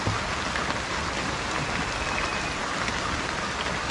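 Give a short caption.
Steady rain falling on dense leafy foliage.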